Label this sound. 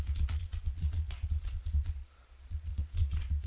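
keyboard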